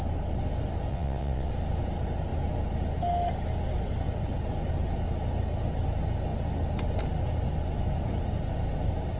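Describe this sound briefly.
Steady low rumble of vehicles and street traffic.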